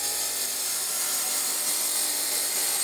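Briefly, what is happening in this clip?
Wet tile saw's diamond blade cutting tile.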